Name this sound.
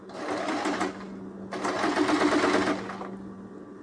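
sewing machine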